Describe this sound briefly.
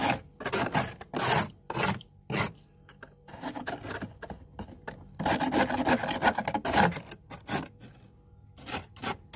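A metal spoon scraping thick frost inside a freezer: many short scraping strokes in quick, irregular succession.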